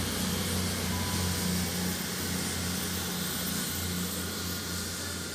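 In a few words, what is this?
diesel train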